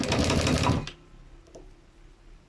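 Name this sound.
sewing machine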